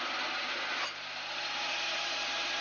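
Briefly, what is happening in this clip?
Pneumatic rock drill running steadily as it bores a blast hole into the rock face, a loud, continuous hammering hiss of compressed air.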